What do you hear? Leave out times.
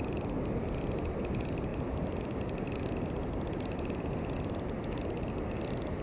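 Ryobi Smurf 1000 spinning reel cranked steadily to retrieve a hooked squid.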